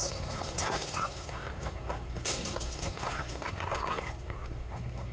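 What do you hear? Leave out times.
A puppy whimpering in short, squeaky whines while its paws scrabble and scrape on gravelly dirt as it squeezes under a shed.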